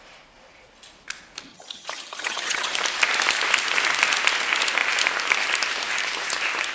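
Theatre audience applauding: a few scattered claps about a second in, quickly building into full, dense applause that begins to fade near the end.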